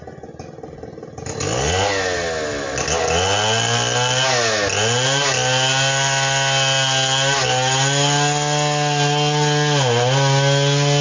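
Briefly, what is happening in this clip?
Two-stroke chainsaw running at high throttle. Its pitch drops sharply and climbs back many times as the throttle is let off and opened again.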